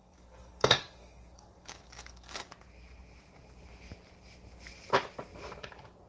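Tarot cards being gathered and handled on a tabletop: a sharp tap about a second in and another about five seconds in, with soft sliding and rustling of cards between.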